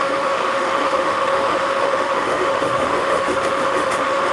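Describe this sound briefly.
Thiel Duplex 158 milling machine running steadily while an involute gear cutter pre-cuts (gashes) the teeth of a worm wheel held in a dividing head.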